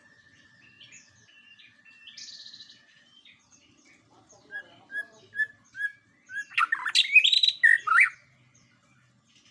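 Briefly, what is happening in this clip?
White-rumped shama (murai batu) singing.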